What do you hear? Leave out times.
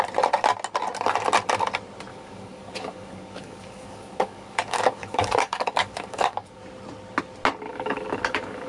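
Skincare bottles and jars being handled and set into a small plastic beauty fridge and its door rack: scattered clinks, taps and knocks.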